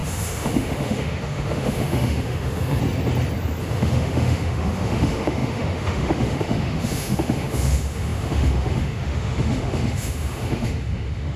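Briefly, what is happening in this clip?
Freight train passing close by.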